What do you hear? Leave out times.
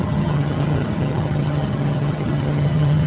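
Colored pencil rubbing faintly on paper in small circular strokes, blending green shading, over a faint low hum.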